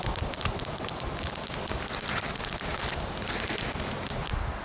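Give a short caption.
Small campfire of dry sticks crackling, with many sharp irregular pops.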